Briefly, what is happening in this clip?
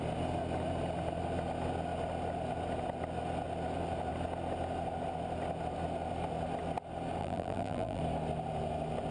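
Can-Am Outlander 650 X mr ATV's V-twin engine running while riding on a trail.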